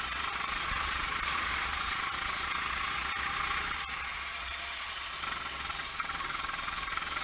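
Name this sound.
kart engine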